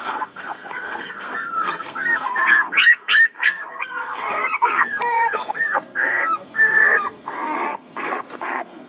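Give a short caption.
Young puppies whimpering and whining in short, high, arching cries.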